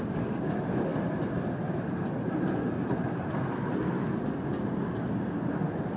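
Freight train's autorack cars rolling slowly past on the rails: a steady, even rumble of wheels and cars.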